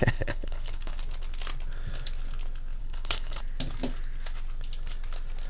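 Silver foil wrapper of a trading-card pack crinkling and tearing as it is peeled open by hand, in scattered small crackles, with a steady low hum underneath.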